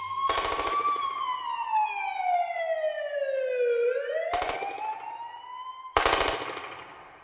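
A siren wailing, its pitch slowly rising and falling, cut by three short bursts of automatic gunfire: about half a second in, about four and a half seconds in, and the loudest near the end. The sound then fades away.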